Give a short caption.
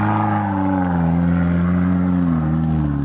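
Tube-frame off-road buggy's engine revving under load as it climbs a steep dirt slope. The engine note rises and falls several times as the throttle is worked.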